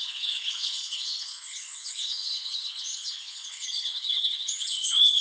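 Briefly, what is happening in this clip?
Several small birds chirping and trilling in overlapping calls.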